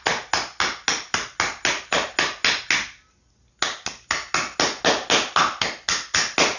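Fingertips tapping firmly and quickly on the body of a Mi smartphone, about four taps a second, with a short pause just after three seconds in. The taps are meant to knock loose camera parts inside the phone back into place.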